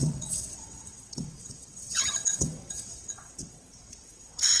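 Boiled potato cubes dropped by hand onto a creamy mayonnaise salad: soft wet squishes with a few light clinks against the dish, the loudest a short noisy rustle near the end.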